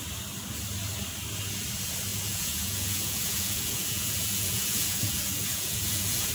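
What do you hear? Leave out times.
Pancake batter sizzling in a hot nonstick frying pan.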